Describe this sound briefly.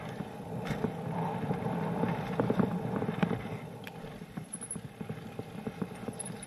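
Mountain bike descending a loose gravel trail, heard from a camera mounted on the bike: tyres crunching over stones and the bike rattling and knocking over bumps in a constant, uneven clatter.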